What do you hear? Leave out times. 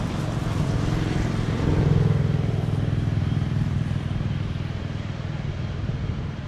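Boeing 777 twin jet engines at taxi power as the airliner rolls past.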